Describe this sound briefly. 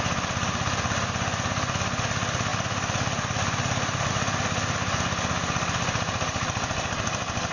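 The single-cylinder diesel engine of a Quick G2000 hand tractor runs steadily and loudly while it drives a rice-reaper attachment.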